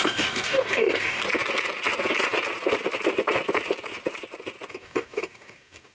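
A small group applauding, opening on the end of a cheered "woo"; the clapping thins out and dies away over about four seconds, with a few last claps near the end.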